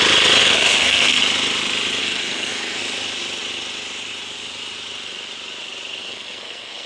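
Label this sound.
motor scooter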